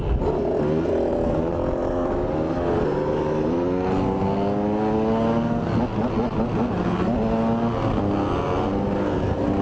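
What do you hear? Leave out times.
KTM 125 supermoto engine revving hard as it rides, its pitch climbing and dropping again and again as it runs up through the gears.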